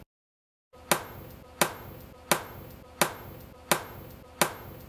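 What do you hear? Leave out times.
Hammer blows forging a red-hot steel knife blade on a steel post anvil.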